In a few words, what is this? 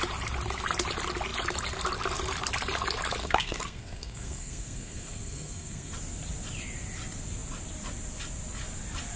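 pouring water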